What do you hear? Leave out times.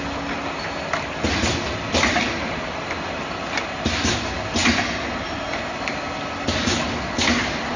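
Room-perfume filling and capping line running: a steady machine noise with frequent, irregular sharp clacks as plastic bottles knock together on the turntable and conveyor.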